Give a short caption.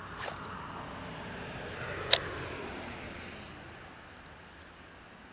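A car passing by on a road.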